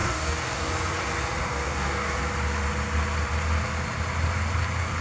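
DJI Mavic drone hovering some distance off, its propellers a faint steady hum of several tones over a steady hiss and low rumble.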